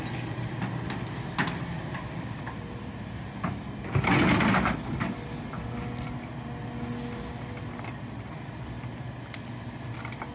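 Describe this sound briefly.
Hidromek 300 crawler excavator's diesel engine running steadily under hydraulic load while it digs. Scattered clanks.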